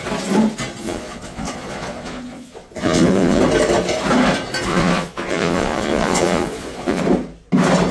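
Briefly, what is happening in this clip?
A bird cooing repeatedly, low-pitched, over a steady hiss.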